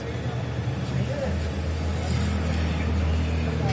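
A motor vehicle's engine running steadily, its low hum growing stronger about one and a half seconds in, with faint indistinct voices.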